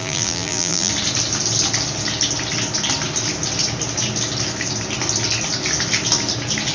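Black urad dal vadas deep-frying in hot oil, sizzling steadily with a dense, fine crackle.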